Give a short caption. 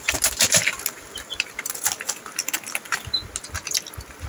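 Budgies pecking at chopped green leaves on newspaper: faint, irregular small clicks and crackles, in a few clusters.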